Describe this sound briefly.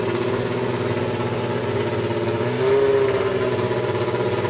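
Brabham BT52 Formula One car's BMW M12/13 1.5-litre turbocharged four-cylinder engine idling steadily.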